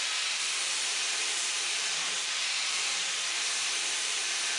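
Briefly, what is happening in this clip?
Angle grinder with an abrasive disc grinding a steel cleaver blank, a steady loud grinding hiss.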